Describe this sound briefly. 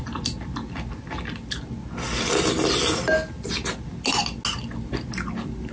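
Close-up eating sounds: a metal spoon clinking and scraping against a glass food container, with chewing in between.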